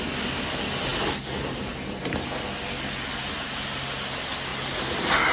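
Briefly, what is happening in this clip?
Carpet extraction wand's steady rushing suction as it is drawn across wet carpet, over a steady machine hum.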